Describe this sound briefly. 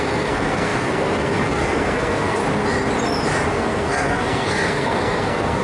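Outdoor ambience.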